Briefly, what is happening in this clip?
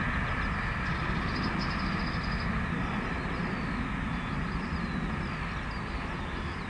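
Peppercorn A1 Pacific steam locomotive and its train running past in the distance, a low rumble slowly fading as it draws away, with birds chirping throughout.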